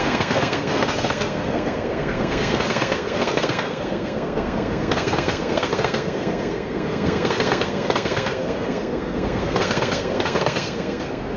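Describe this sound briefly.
Container flat wagons of a freight train rolling past close by: a steady rumble of wheels on rail with a repeated clickety-clack as the wheelsets pass.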